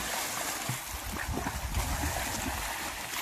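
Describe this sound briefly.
Water splashing and churning as a person swims with overarm strokes in a pond, in irregular surges.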